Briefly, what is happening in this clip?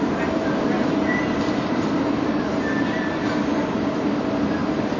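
Walt Disney World electric monorail train pulling into an indoor station: a steady hum and rumble that grows gradually louder, with a few faint clicks and snatches of background voices.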